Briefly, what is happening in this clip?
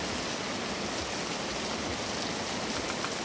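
Heavy downpour: a steady hiss of rain on wet pavement and fabric awnings, with runoff pouring off a roof edge.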